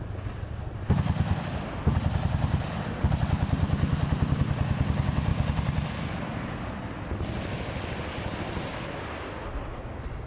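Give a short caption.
Machine guns firing in rapid automatic bursts.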